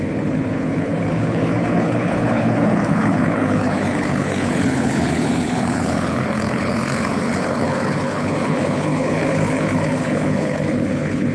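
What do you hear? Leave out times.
Several racing go-kart engines running hard around a dirt oval, a continuous high-revving buzz that swells and eases as the pack comes around.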